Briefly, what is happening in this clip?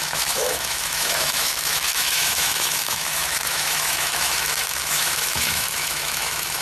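Chicken pieces sizzling in hot olive oil in a nonstick frying pan on high heat: a steady frying hiss, with occasional light scrapes and taps as the pieces are stirred and turned.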